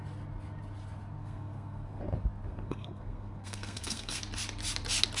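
Hand trigger spray bottle spritzing the face, a quick run of short hissing sprays in the last two seconds. Before that, only soft wiping of tissue on skin over a low steady hum.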